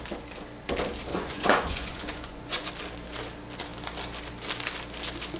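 Honeycomb kraft paper wrap and cardboard rustling and crinkling under the hands as soap boxes are pressed and shifted inside a shipping box, in irregular light crackles and taps.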